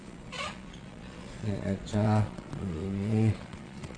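A person's voice making two drawn-out wordless sounds, like humming, starting a little under two seconds in.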